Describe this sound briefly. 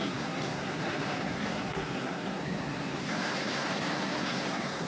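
Seaside ambience: small waves lapping at a rocky jetty and wind on the microphone.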